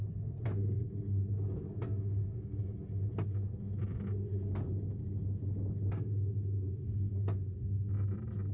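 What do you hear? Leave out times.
Mountain Innovations Rollbob alpine coaster sled rolling down its steel track: a steady low rumble and hum.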